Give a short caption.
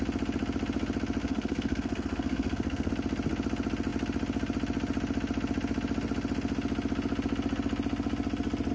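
Small engine of a well-drilling rig running steadily with a knocking beat.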